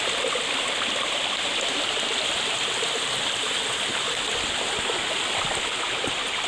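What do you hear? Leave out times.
A small woodland stream running over rocks, a steady splashing hiss that starts and stops abruptly.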